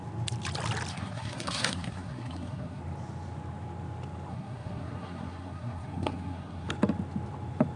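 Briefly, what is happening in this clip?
Steady low rumble of wind and moving river water around a kayak.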